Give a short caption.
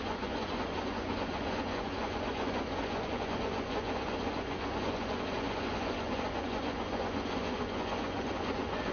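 Zoomlion rice combine harvester's engine running steadily.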